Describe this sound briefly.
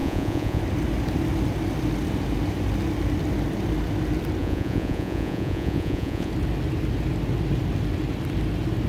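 Steady low engine rumble with a constant droning hum, unchanging throughout.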